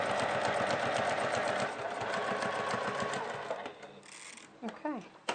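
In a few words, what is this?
sewing machine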